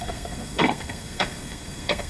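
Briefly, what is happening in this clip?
Irregular sharp metal clicks and clinks as a lawn mower deck hanger and its pin are worked loose by hand: a few spaced clicks.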